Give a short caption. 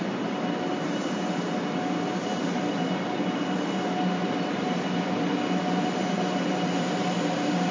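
A 500 series Shinkansen train accelerating out of a station past the platform, with its electric traction drive whining.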